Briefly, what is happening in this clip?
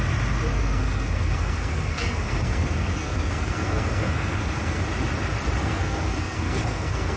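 Steady low rumble.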